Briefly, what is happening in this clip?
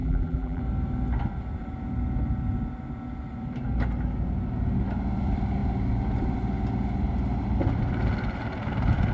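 Kubota U30-5 mini excavator's diesel engine running under load as the boom, arm and bucket move and the upper structure swings, with a higher hydraulic whine that shifts in pitch as the controls are worked. A few short knocks come from the working machine.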